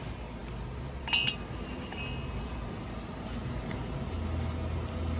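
A light metallic clink with a brief ring about one and a half seconds in, then a fainter tick, from metal engine parts being handled on a workbench. A low steady hum sits underneath.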